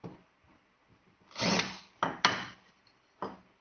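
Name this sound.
cordless drill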